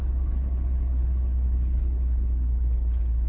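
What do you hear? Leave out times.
Troller 4x4 driving through town, heard from inside: a steady low engine and road rumble.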